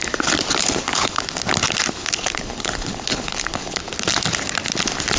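Foil packet of dry bait dough crinkling and crackling as it is torn open by hand, a rapid, uneven run of sharp crackles.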